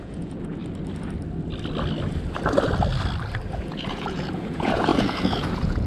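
Water splashing as a hooked Australian salmon thrashes at the surface and is scooped into a landing net, in two bouts about one and a half and four and a half seconds in. The net is lifted out streaming and dripping water near the end.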